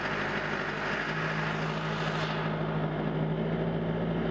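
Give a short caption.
Diesel engines running, in clips that change abruptly.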